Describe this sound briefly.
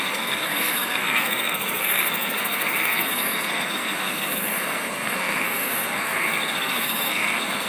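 Chorus of singing insects.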